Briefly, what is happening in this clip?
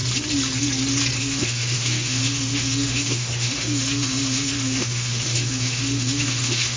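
Brastemp Vantage top-load washing machine agitating a load.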